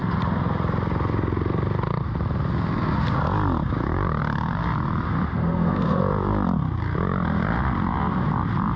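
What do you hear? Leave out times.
Dirt bike engines revving, their pitch rising and falling over and over.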